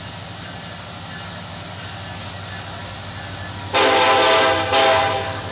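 Norfolk Southern SD70M-2 diesel locomotive approaching with a steady low engine drone, then its air horn sounds two long blasts starting about three and a half seconds in, the second trailing off.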